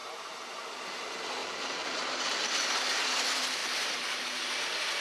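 SBB Cargo Re 420 electric locomotive and its freight train approaching and passing close by, the rail and wheel noise building from about one and a half seconds in and staying loud.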